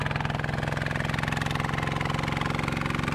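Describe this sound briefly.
Kubota ZT155 single-cylinder diesel engine of a two-wheel walking tractor running under load as it drags a loaded trailer through mud.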